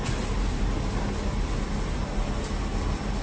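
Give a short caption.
Steady hum and rush of bakery machinery running, from the taftoon bread oven and dough machine, with a few light clicks.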